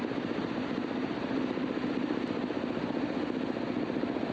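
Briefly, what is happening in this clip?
Steady, unchanging engine drone, most likely a boat's motor running at constant speed.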